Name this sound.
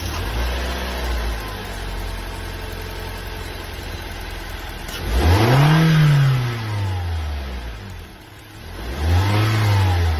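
van engine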